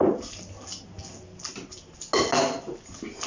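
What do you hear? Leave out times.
Wooden spoon knocking and scraping against a glass mixing bowl while stirring sticky, flour-coated chicken pieces.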